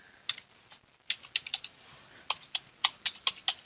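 Computer keyboard typing: a string of quiet, separate keystroke clicks, uneven at first, then a quicker, steady run of about five a second in the second half.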